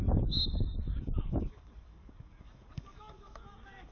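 Wind buffeting the microphone over players' shouts on a football pitch, with a referee's whistle blown once about half a second in, lasting about half a second. The sound then drops suddenly to quieter field noise with distant shouts and a single thump, like a ball being kicked, about three seconds in.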